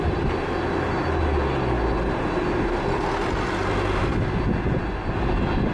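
Boeing 767-300 jet engines running at low power as the freighter taxis, a steady rushing noise with a faint high whine. A low, uneven rumble builds from about halfway through.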